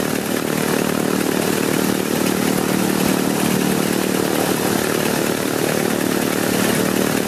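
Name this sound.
radial engine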